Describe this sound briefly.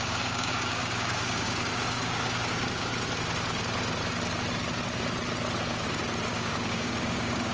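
Fairey Swordfish's Bristol Pegasus nine-cylinder radial engine running at low power while the biplane taxis on grass, a steady propeller-driven drone.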